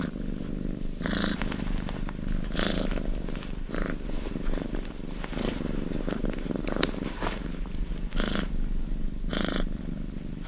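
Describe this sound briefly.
Domestic cat purring steadily and close up.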